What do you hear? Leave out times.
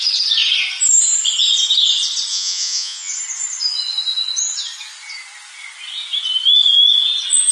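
Songbird singing.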